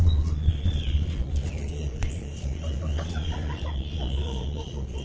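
A flock of backyard chickens clucking faintly, a scatter of short calls from about two seconds in, over a low rumble that is stronger at the start.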